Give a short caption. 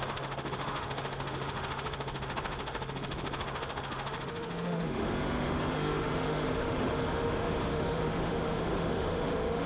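Trophy Truck engine running hard at high revs while racing.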